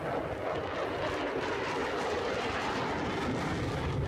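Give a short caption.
Fighter jet flying past.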